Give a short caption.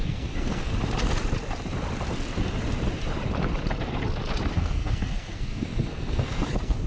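Heavy wind buffeting on the microphone of a mountain bike rider's body-mounted camera during a fast descent on a dirt trail, with a steady low rumble of tyres on dirt and frequent rattling knocks from bumps.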